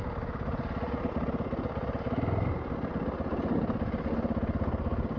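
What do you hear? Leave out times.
Yamaha dirt bike engine running as the bike is ridden along a trail, its pitch rising and falling with the throttle.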